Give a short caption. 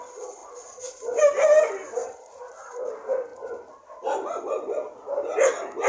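Dog vocalizing in bursts of drawn-out pitched calls whose pitch slides up and down.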